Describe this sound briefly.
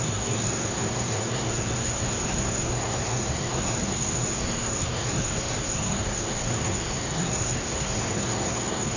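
Insects singing in a steady, high-pitched chorus.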